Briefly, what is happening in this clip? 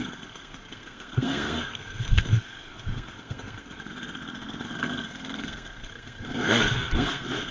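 Husaberg TE300 two-stroke enduro motorcycle revving up and dropping back again and again as it is ridden over roots on a steep woods trail, with clattering from the bike.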